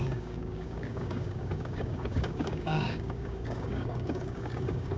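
Mitsubishi Pajero's engine running steadily under load, heard from inside the cabin, with frequent irregular knocks and rattles from the body and suspension as it drives over rough ground.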